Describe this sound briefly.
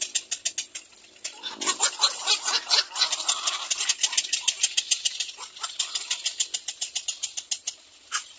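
Little egret chicks giving rapid, high-pitched clicking chatter in uneven runs.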